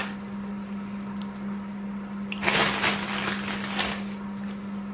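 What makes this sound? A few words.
packaging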